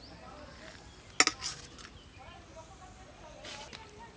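Steel serving spoon clinking sharply once against a stainless-steel bowl about one and a half seconds in, with a softer clink just after and another right at the end.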